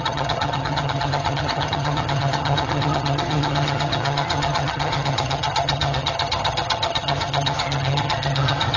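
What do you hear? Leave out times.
Homemade steam engine built from a car shock absorber, running.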